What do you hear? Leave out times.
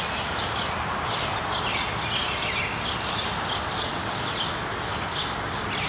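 Predawn birdsong: many birds chirping over a steady outdoor hiss.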